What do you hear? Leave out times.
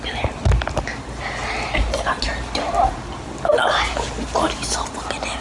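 Children whispering to each other close to the microphone.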